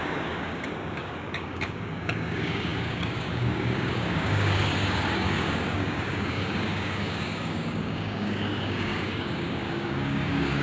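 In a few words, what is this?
wok spatula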